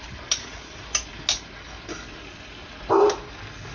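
A few light clinks of metal tongs against a small plate and a saucepan as pats of butter go into the sauce, then one short, louder voice-like sound about three seconds in.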